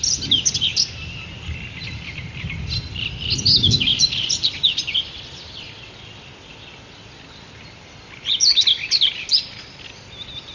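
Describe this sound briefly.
Small songbirds singing: repeated bursts of quick, varied chirping and warbling phrases, some overlapping.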